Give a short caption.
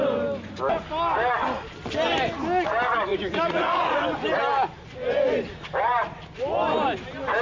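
A group of military trainees shouting together in loud, overlapping yells, in quick repeated bursts.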